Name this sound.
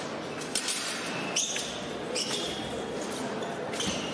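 shoe squeak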